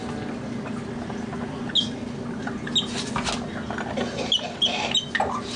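Lilac-crowned Amazon parrot giving a few short, sharp high squeaks, starting about one and a half seconds in, over a steady low hum.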